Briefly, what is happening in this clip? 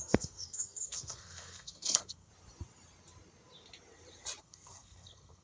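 A small songbird singing short runs of high, quick chirps several times, with sharp clicks scattered between them.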